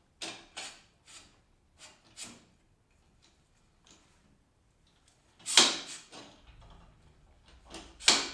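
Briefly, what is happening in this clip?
Shifter kart's rear axle being slid through its bearings by hand, checking that it runs true to the third bearing: scattered light metallic clicks and knocks.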